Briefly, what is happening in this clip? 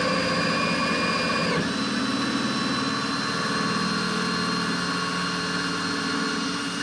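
Cordless drill spinning a reamer at high speed through a valve bore in a 4L60E cast-aluminium transmission valve body.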